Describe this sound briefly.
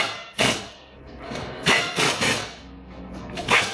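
Pneumatic impact wrench rattling in a series of short bursts, driving bolts at the car's rear wheel hub. The last burst is the longest.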